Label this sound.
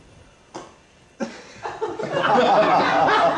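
audience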